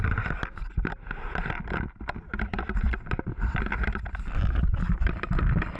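Wind rumbling on the microphone of a hand-held action camera, with many sharp, irregular clicks and knocks from the camera being handled.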